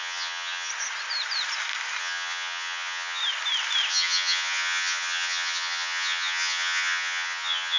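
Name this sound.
bird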